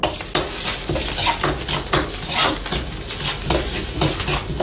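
Scallion, ginger and garlic sizzling as they hit hot oil in a wok. A metal ladle stirs them, scraping and knocking against the pan irregularly over the steady sizzle.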